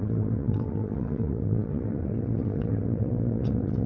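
Steady drone of motorboat engines out on the lake, with a few light clicks and rustles from a folding camp chair being unfolded.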